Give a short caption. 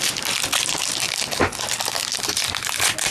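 Shiny foil wrapper of a Pokémon trading card game booster pack being torn open and crinkled by hand, a dense run of crackling and rustling.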